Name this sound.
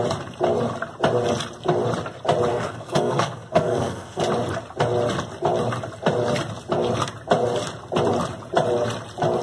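washing machine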